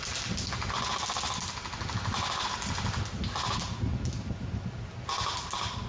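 Airsoft guns firing on full auto in several short rattling bursts. The longest comes about half a second in, and three quick bursts follow near the end.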